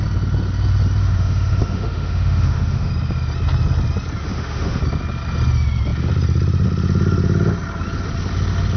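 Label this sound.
motorcycle engine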